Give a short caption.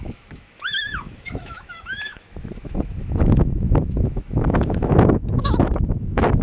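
Girls' voices laughing and squealing over a loud low rumble.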